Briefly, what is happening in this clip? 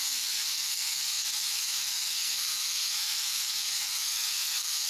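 LEGO Technic 42055 bucket wheel excavators running on their Power Functions XL motors, with a steady hissing whir of plastic gear trains, bucket wheels and conveyors.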